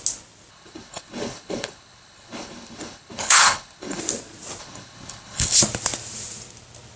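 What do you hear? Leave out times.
Handling noises close to the microphone: scattered rustles, clicks and knocks as the phone and things near it are moved about.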